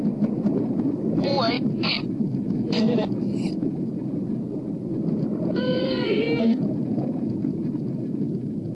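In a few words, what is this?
spirit box app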